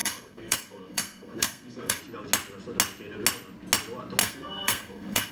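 Hand hammer striking a forged knife blade laid on a steel anvil block: twelve sharp blows in an even rhythm, about two a second.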